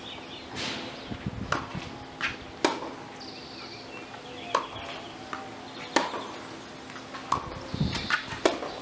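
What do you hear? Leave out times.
Tennis balls struck with rackets and bouncing during a baseline rally on a hard court.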